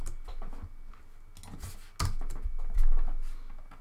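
Typing on a computer keyboard: an irregular run of key clicks, with a heavier thump a little after two and a half seconds in.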